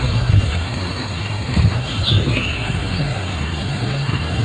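Evening outdoor ambience of insects, crickets, shrilling steadily, with one short falling call about two seconds in and a few soft low thumps.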